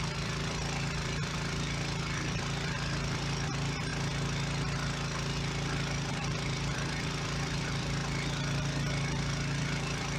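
Home-built pressure washer running steadily: a low drone under the even hiss of high-pressure water from a surface cleaner scrubbing a concrete sidewalk.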